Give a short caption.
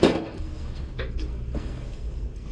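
Metal parts and tools clinking and knocking irregularly while an espresso machine is taken apart by hand.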